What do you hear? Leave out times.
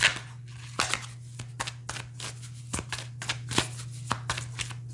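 A deck of oracle cards being shuffled by hand.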